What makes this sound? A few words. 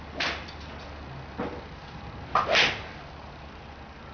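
golf club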